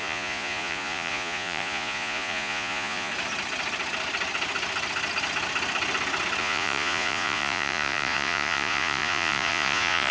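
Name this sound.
tractor engine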